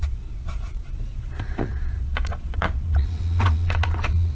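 Permanent marker on paper: brief writing strokes, then a run of light clicks and taps as the pen is handled and put down, over a steady low hum.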